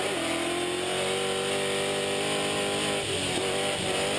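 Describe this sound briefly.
Drift car engine revving hard while sliding.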